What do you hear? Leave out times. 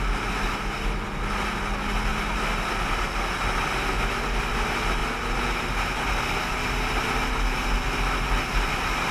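Vehicle engine running while under way, its pitch drifting gently up and down with speed, over steady wind and road noise.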